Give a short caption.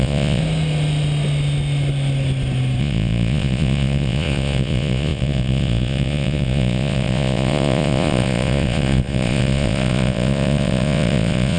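Kawasaki Ninja 1000's inline-four engine under way at speed.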